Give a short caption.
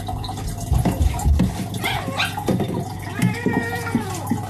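Aquarium water dripping and trickling over a steady low hum from the tank's equipment.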